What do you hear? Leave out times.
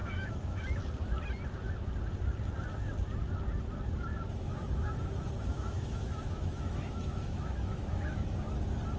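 A flock of gulls calling.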